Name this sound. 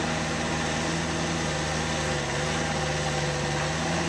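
truck engine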